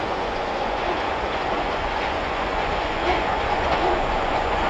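Reading Blue Mountain & Northern passenger train running away down the line, a steady rumble of wheels on rail.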